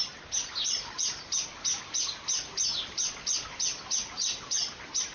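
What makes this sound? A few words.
chirping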